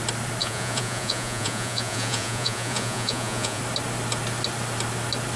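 Steady low hum with a faint, regular tick about every two-thirds of a second, starting just after a moment of dead silence.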